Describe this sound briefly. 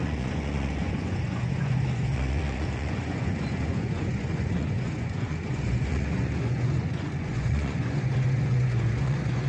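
Tractor diesel engine running at steady revs as it pulls a loader wagon.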